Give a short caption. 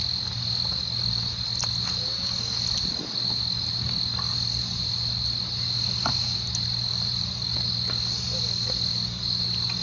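Crickets trilling in a steady, unbroken high-pitched chorus, over a steady low hum.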